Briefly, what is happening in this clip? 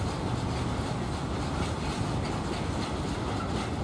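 Freight train wagons rolling past: a steady rumble of wheels on rails with faint repeated clicks.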